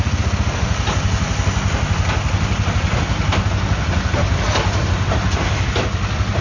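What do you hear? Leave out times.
Case IH Puma 150 tractor's six-cylinder diesel running steadily under load as it drives a Case IH LBX324XLR large square baler through wheat straw, with scattered light clicks and knocks from the baler's mechanism.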